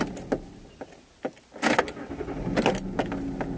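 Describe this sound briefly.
Clicks and knocks of a hand handling a camera or its mount by the rear-view mirror, over the steady hum of a vehicle engine running.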